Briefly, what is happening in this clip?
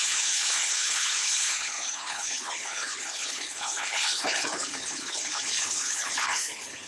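Curry-leaf tempering sizzling in hot coconut oil in a small pan: mustard seeds, dried red chillies and curry leaves frying with a steady hiss.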